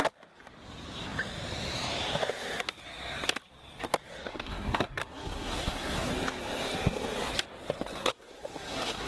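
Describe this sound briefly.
Skateboard wheels rolling over concrete, swelling and fading as riders pass close, broken by many sharp clacks of the boards snapping, landing and grinding.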